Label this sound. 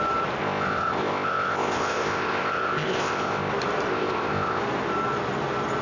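travel alarm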